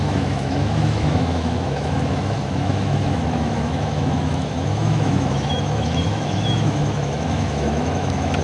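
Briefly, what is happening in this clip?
Line trimmer's engine buzzing steadily in the background, its pitch wavering up and down as it runs.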